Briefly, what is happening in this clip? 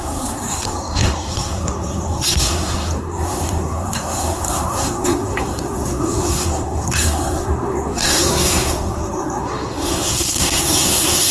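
Long-handled hoe striking dry, stony ground and grass stubble.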